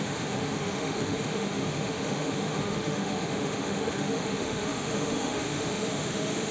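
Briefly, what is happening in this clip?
Large band sawmill running and sawing lengthwise through a mahogany log.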